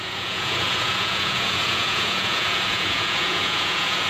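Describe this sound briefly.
Electric angle grinder running and cutting into the top of a blue plastic barrel.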